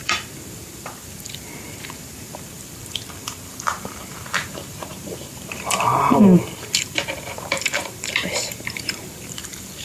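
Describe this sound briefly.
Close-up eating sounds of a seafood boil: chewing, with scattered sharp clicks and cracks as crab shell and mussel shells are picked apart by hand.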